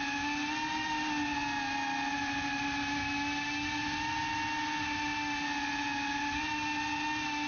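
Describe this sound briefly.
iFlight Protek35 ducted cinewhoop FPV drone's four motors and propellers buzzing steadily in flight.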